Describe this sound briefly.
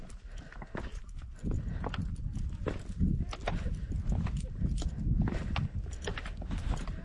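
Footsteps clacking and scuffing on loose rocks and boulders, with wind rumbling on the microphone.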